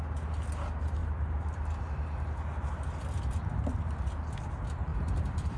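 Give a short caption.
Knife cutting raw meat into chunks on a wooden cutting board, the blade knocking irregularly against the board, over a steady low rumble.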